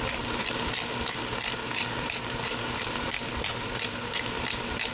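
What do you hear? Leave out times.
Pepper grinder being twisted to grind black pepper.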